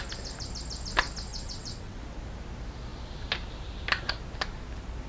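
Hand ratchet clicking faintly and quickly, about eight clicks a second for the first two seconds, as it runs down the bolts of the Saturn overdrive housing; then a few single clicks.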